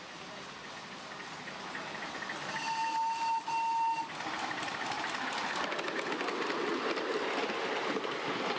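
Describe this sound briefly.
Miniature railway train running on its track, wheels rattling on the rails.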